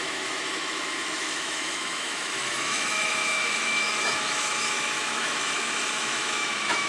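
Hitachi EX330 hydraulic excavator running steadily at work, with a steady high whine joining about two and a half seconds in as the level rises slightly. Two sharp clicks, one at the start and one near the end.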